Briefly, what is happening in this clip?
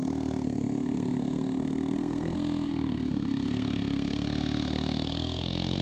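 Yamaha QA50 minibike's small engine running under way, its pitch climbing as it is throttled up and dropping back several times.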